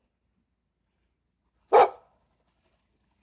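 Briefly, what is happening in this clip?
Dog barking.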